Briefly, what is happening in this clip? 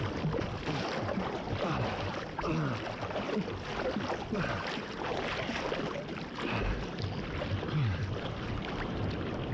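Seawater sloshing and splashing right at the microphone, held at the surface of the sea, with irregular splashes throughout.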